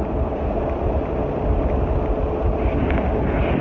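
Steady low rumbling background noise with a faint thin hum through most of it, picked up by a phone microphone; no distinct events.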